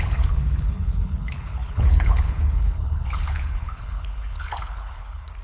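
Bathwater splashing and dripping as hands move through a filled bathtub, with scattered sharp splashes over a deep low rumble that swells about one and a half seconds in and fades toward the end.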